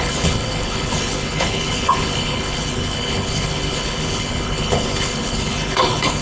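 Aloo tikkis sizzling faintly in oil in a non-stick pan while a wooden spatula scrapes under them and lifts them out onto a steel plate, with scattered light knocks and a few sharper clicks near the end.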